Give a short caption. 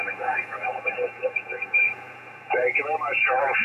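Single-sideband voice traffic on the 20 m amateur band heard through an Icom IC-7610 transceiver: thin, narrow-band, hard-to-follow speech over a steady low hum.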